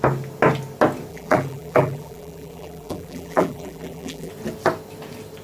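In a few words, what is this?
spoon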